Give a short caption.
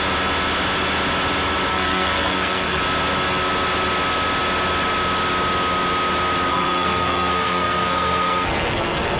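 Model aircraft engine and propeller heard from a camera on board, running at steady high power.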